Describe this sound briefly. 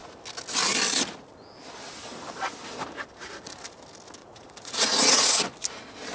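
A roof-rack awning's fabric travel cover being pulled open.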